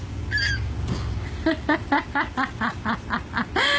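A toddler giggling in a quick run of short bursts, about four a second, then letting out a loud high squeal of delight near the end.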